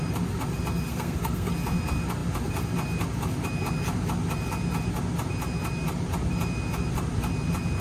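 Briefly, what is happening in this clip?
Electric fuel pump of a sailboat diesel ticking rapidly and steadily with the key on, pushing fuel through to bleed air from the line after a fuel filter change.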